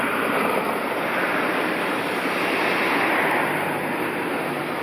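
Steady hiss of road traffic: car tyres on the street as cars drive past, swelling and easing slightly.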